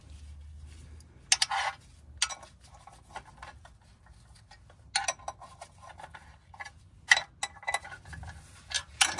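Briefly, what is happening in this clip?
Irregular metal clicks and knocks as a new clutch pressure plate is handled and seated against the flywheel.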